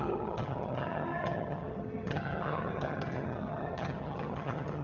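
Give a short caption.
Basketball bouncing on an indoor gym court in scattered, irregular dribbles, over indistinct voices talking in the echoing hall.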